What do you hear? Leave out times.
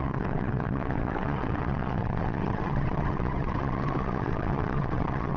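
RC car driving over pavement, heard from on board: a steady rumble of its wheels on the road with a motor whine that rises and falls in pitch with its speed.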